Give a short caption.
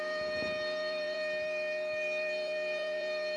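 Federal Signal Thunderbolt 1000 outdoor warning siren sounding a test, holding one steady tone.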